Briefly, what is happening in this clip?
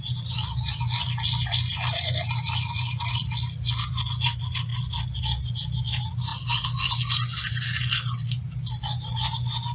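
Teeth being brushed with a toothbrush: rapid, continuous scrubbing strokes of the bristles against the teeth inside the mouth.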